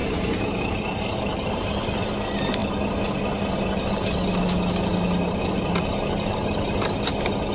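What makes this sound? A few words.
electric motor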